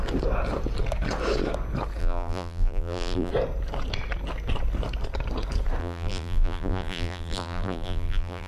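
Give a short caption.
Close-miked biting and chewing of crisp-crusted fried filled cakes: a dense run of crunches and mouth sounds throughout.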